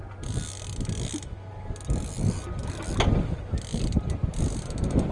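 Fishing reel ratcheting in repeated stretches about a second long, worked by hand against a hooked fish pulling on a hard-bent rod.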